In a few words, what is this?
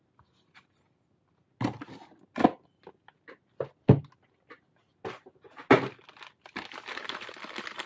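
plastic bag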